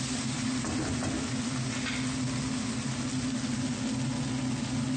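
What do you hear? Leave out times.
Chicken, onion and green pepper sizzling in a hot non-stick wok as a wooden spatula stirs and scrapes them, with occasional light knocks of the spatula on the pan. A steady low hum runs underneath.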